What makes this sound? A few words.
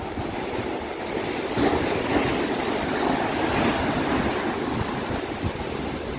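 ocean waves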